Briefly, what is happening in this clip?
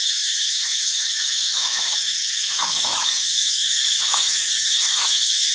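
A steady, high insect drone throughout.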